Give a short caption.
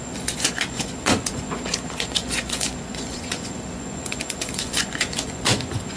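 Hands handling trading cards and packs: faint scattered clicks, ticks and crinkles.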